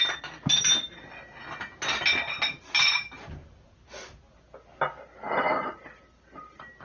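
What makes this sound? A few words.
metal objects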